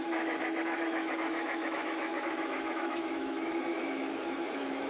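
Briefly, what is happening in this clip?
LGB garden-scale model of a Rhaetian Railway 2-6-0 steam locomotive running along the track with its coaches: a steady, even whine from its electric motor and gearing over the clatter of wheels on rails.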